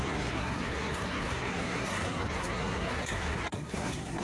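A fire truck's engine running steadily with a low hum. Near the end the sound changes abruptly to scattered clicks and knocks.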